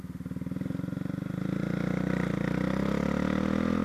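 Honda CB Twister's single-cylinder engine accelerating in gear, its pitch and loudness rising steadily.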